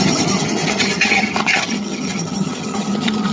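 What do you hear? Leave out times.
A metal tool scraping and rasping along the coils of a steel rolling-shutter spring, with irregular sharp clicks as it catches on the coils.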